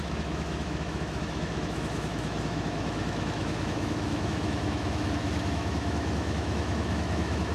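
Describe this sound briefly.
Double-stack intermodal freight train rolling past with a steady low rumble.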